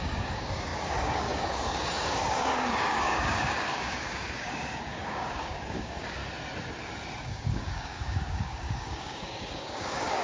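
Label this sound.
RC car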